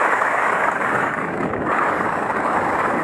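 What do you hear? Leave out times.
Steady rush of wind over the camera's microphone, mixed with the hiss of skis sliding over snow during a downhill run.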